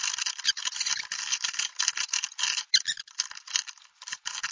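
Thin sheet-steel cone rubbing and clicking against the rollers of a hand-cranked Warco slip roll as it is worked and rolled. A thin, scratchy rubbing made up of many small ticks.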